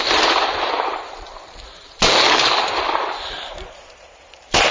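Three shots from a 9mm Glock-pattern pistol fired with a bare threaded barrel and no flash hider, spaced about two and a half seconds apart. Each shot is a sharp crack followed by a long echo dying away over about two seconds.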